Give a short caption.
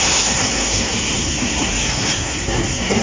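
A train running past close by, its wheels clattering over the rail joints with a heavy rumble.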